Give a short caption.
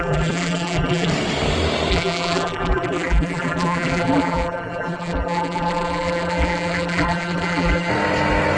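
Small engine of a homemade plywood water-jet boat running steadily under way.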